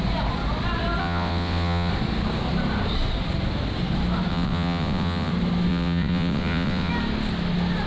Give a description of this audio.
Walking on the road, Traffic Sound, Various shops